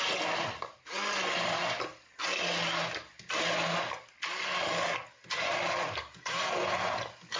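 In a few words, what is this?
immersion blender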